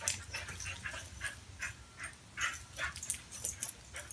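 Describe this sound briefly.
Brittany puppies making faint, short yips and whines while they chase each other in play.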